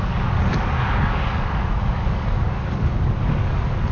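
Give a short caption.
Wind rumbling on the microphone.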